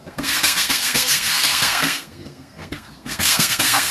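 Sheet of sandpaper rubbed by hand over a curved plywood surface: a long stretch of sanding strokes starting about half a second in, a pause of about a second, then sanding again near the end.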